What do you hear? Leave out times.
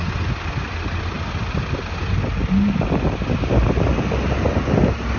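Street traffic: engines of cars, black cabs and a coach idling and creeping along in a queue, a steady low rumble.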